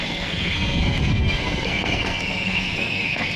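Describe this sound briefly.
Mountain bike running down a rocky singletrack.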